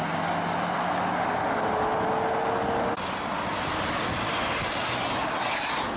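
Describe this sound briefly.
Road traffic: cars driving past.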